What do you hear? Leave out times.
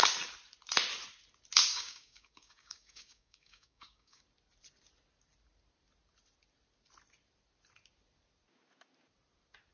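Clear store-bought slime squeezed and kneaded by hand, giving irregular sticky crackles and pops.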